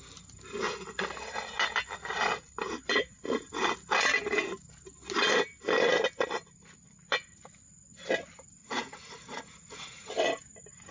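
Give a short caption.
Metal cooking-pot lid clanking and scraping against the pot as a baby pushes it around.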